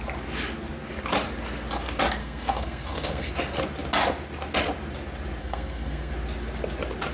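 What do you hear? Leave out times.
Thin plastic water bottle crackling as hand puppets grip and squeeze it.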